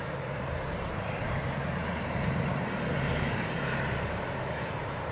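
Distant train engine running with a steady low drone.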